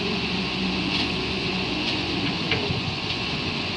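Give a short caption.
Kobelco Yutani crawler excavator's diesel engine running steadily while its hydraulic boom works.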